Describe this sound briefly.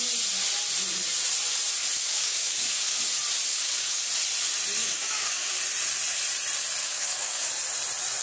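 Ground spice paste sizzling in hot oil in a wok as it is stirred with a metal spatula.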